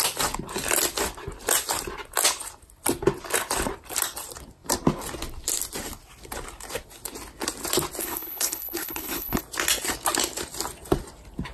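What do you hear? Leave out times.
Clay slime made from play dough (butter slime) being kneaded and poked by hand, giving a crisp crackling.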